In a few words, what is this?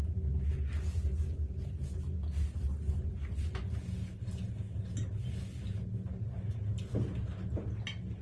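dishes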